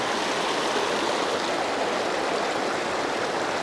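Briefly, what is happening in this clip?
Mountain stream flowing, a steady rush of running water.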